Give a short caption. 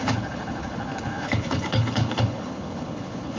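Plastic rope rubbing as woven strands are pushed and packed together with a flat metal bar, in repeated bursts of quick taps and knocks.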